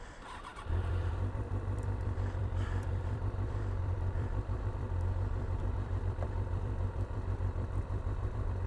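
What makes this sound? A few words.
motorcycle engine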